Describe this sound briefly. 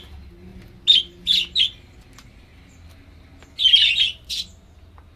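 A flock of budgerigars chirping: many short, high chirps one after another throughout.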